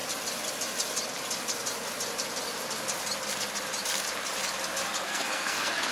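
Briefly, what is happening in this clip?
Tractor's diesel engine running steadily as it pulls a round baler gathering rice straw, with a fast rattling clatter from the baler.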